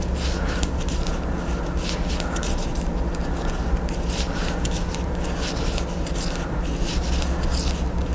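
Hand knitting on circular needles: faint, irregular light clicks of the needle tips and the rustle of wool yarn being drawn through as stitches are knit across.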